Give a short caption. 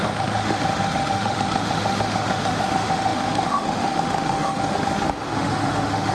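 A vehicle engine idling: a steady, even hum with a constant mid-pitched tone running through it.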